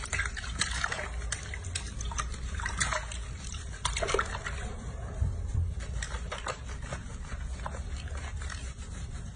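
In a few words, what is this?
water splashing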